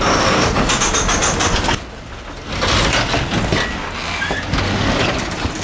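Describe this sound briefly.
Vintage tram running on its rails.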